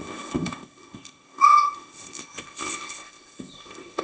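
Kitchen knife slicing through a red onion and knocking on a wooden cutting board, in a few separate cuts. About one and a half seconds in, a single short, high-pitched call cuts through, the loudest sound.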